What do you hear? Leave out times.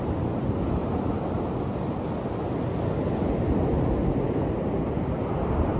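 Surf breaking on a sandy beach.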